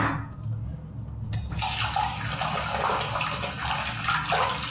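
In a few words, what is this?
water tap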